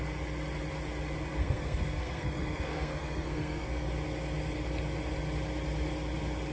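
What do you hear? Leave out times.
Tractor engine running steadily at a constant speed, driving the hydraulics that slowly tip the hopper of an Elho Scorpio rock picker to dump.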